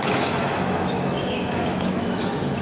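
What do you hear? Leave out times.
Badminton rally.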